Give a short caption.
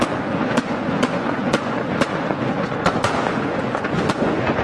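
Aerial firework shells bursting in a rapid, unbroken barrage.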